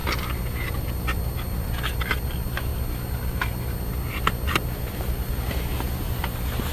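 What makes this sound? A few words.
clicks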